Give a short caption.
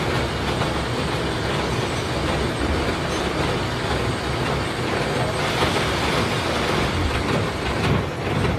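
Old gear hobbing machine running, its rotating hob cutting sprocket teeth into a stack of steel blanks.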